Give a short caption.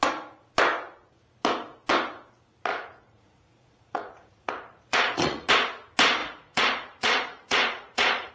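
Hammer knocking on a glued-up wooden assembly held in pipe clamps.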